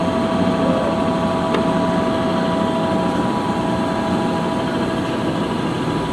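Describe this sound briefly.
Large Lodge & Shipley engine lathe running under power, its gearing giving a steady mechanical hum with a whine.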